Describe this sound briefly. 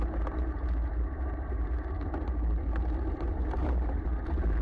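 Vehicle engine running while driving over a rough dirt track, with heavy wind rumble on the microphone.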